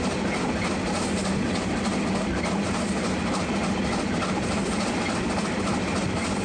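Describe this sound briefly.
Steam locomotive A10 No. 6, built by Neilson and Company in 1865, running along the line under steam, heard close up from its tender: a loud, steady din of engine and running train.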